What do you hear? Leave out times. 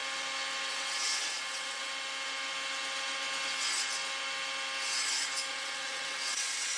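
Ballpoint pen strokes and a steel ruler sliding and scraping on a pine board while lines are marked out, in short scrapes with a few squeaky, wavering strokes. Under them runs a steady background of held tones.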